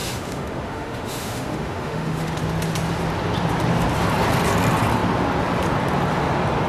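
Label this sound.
traffic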